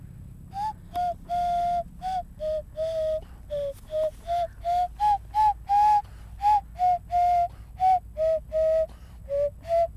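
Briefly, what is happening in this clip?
Wooden nose flute carved from a short piece of branch, played as a tune.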